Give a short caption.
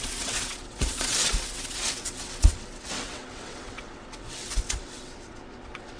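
Cardboard jersey box being opened and handled: scraping, rubbing and tearing of cardboard and its wrapping in irregular swishes.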